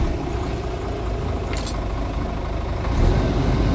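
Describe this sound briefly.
Scania R tractor unit's diesel engine heard from the cab: a faint idle with a few light clicks.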